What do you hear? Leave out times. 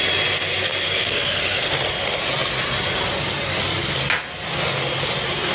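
Electric hand beater running.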